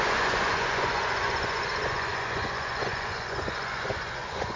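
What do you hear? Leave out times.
Two road vehicles pass by, one after the other.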